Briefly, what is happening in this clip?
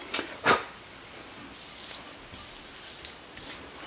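A hand wiping across a granite surface plate in short swishes.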